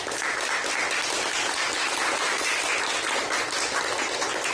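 A small group of people applauding, many hands clapping steadily.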